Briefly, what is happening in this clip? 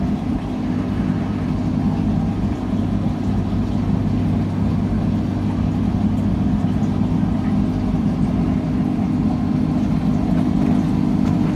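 Aquarium filter pump humming steadily, with the wash of water moving through the tank.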